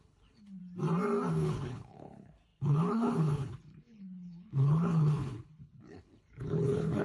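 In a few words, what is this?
big cat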